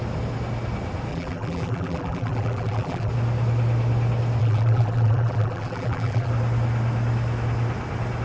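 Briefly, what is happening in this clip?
Diaper production line running.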